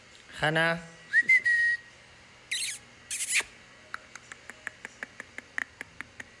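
A person calling a puppy: the name 'Hana?' called once, then a short whistle-like tone and two sharp high squeaks, followed by a run of about fifteen quick, even clicks, about five a second.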